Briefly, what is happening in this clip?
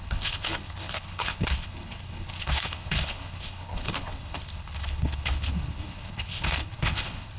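Construction-paper triangles being handled and pressed onto a glued sheet of paper: scattered short, soft crackles and taps at irregular intervals.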